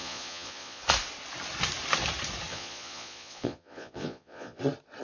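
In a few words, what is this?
hand saw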